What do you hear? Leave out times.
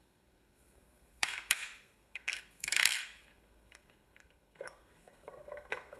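Small rusty steel parts of a manual coffee grinder's top mechanism (acorn nut, crank bar, slotted nut, spring) clicking, scraping and clinking as they are unscrewed and handled by hand.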